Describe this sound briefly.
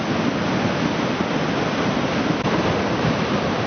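Muddy floodwater rushing steadily down a boulder-strewn creek bed in flood.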